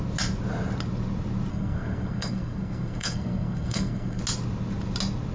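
Civivi Elementum button-lock folding knife worked by hand: a string of about eight sharp, irregularly spaced clicks as the blade swings open and shut and the button lock engages and releases.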